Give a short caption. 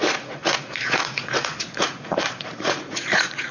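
A person biting and chewing a sesame-seed-coated piece of food, making dense crunching and crackling with many quick snaps one after another.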